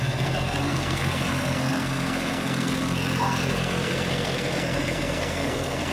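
Mini excavator engine running steadily as the arm and bucket dig.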